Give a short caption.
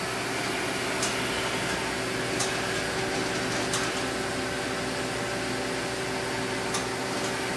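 Hardinge HC chucking lathe running under power: a steady motor and spindle-drive hum, with a few scattered clicks.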